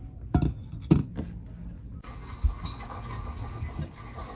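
A few light knocks and clatters as peeled potatoes and kitchen things are handled and set down on a plastic cutting board and counter: two knocks about a second apart near the start, then a softer one about two and a half seconds in.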